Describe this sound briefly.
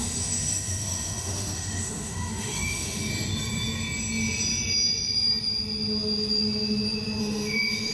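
Norfolk Southern intermodal freight train rolling past, its wheels squealing in several steady high tones over a continuous rumble.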